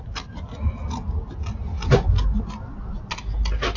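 Small scissors snipping paper close along the edge of a chipboard ornament: a run of faint, irregular snips and clicks, the sharpest about two seconds in and several more near the end.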